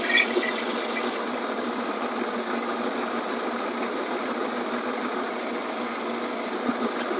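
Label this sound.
lathe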